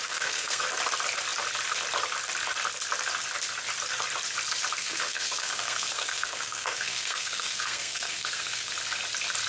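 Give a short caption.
Tofu frying in hot cooking oil in a frying pan.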